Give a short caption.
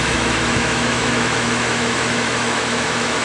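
Steady background room noise.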